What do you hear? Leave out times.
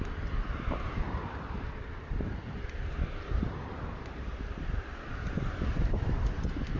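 Wind rumbling on the microphone of a moving bicycle, with tyre noise on asphalt.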